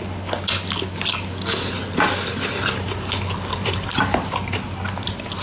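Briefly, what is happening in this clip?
A person chewing and smacking close to the microphone while eating rice and pork belly in gravy, with a few sharp mouth smacks standing out over a steady low hum.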